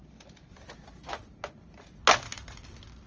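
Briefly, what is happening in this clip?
Plastic retaining clips of an Acer Chromebook's bottom cover snapping loose as the cover is pried off along its edge: scattered small clicks and handling noise.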